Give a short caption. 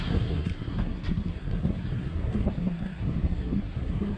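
Wind buffeting the microphone of a camera riding along behind a child's bicycle: a steady low rumble, mixed with tyre noise on the concrete sidewalk and scattered small knocks.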